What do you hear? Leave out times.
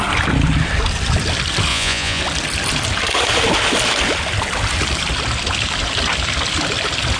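Water sloshing against the side of a small fishing boat over a steady low rumble.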